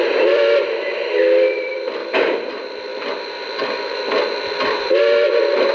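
Onboard sound system of a Lionel O-gauge Strasburg #89 2-6-0 steam locomotive sounding its chime steam whistle: two short toots, then two more about four seconds later, over a steady hiss, with a sharp click about two seconds in.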